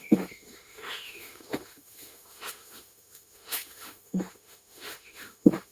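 Clothes being washed by hand in a plastic tub of water: wet cloth sloshed, squeezed and scrubbed, with four or five sharp wet slaps at irregular intervals.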